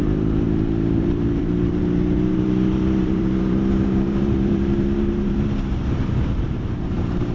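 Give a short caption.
BMW R nineT's boxer-twin engine pulling the motorcycle up to speed.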